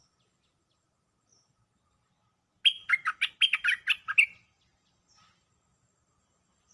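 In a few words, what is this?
bulbul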